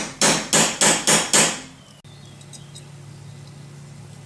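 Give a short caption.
Hammer tapping a punch to drive wedges into the gap of the steel band clamped around a cast-iron cross-shaft housing, preloading the band.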